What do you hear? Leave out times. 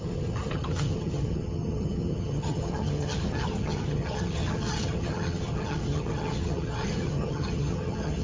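Chopsticks stirring noodles in a small electric pot, with light clicks and scrapes against the pot's sides over a steady low hum.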